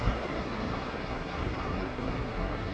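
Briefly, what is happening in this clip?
Sea surf washing steadily on a rocky shore, with wind buffeting the microphone.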